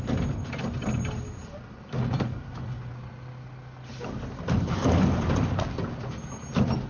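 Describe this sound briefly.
Mack LR diesel garbage truck running and revving as its Curotto-Can automated arm works the curbside carts. A clatter of bangs follows from the cart and arm hitting the hopper.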